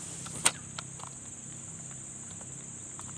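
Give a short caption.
Steady high-pitched chorus of insects buzzing without a break.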